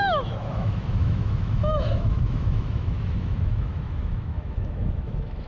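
Wind buffeting the action camera's microphone in paragliding flight, a steady, deep, noisy rumble. A whoop trails off just after the start, and there is a short call about two seconds in.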